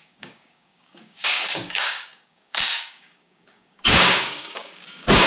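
AR-15 with a CMMG .22 LR conversion bolt firing .22 LR rounds indoors: a lighter sharp crack, then two loud shots about a second apart, each followed by room echo. Some rattling of the gun comes first.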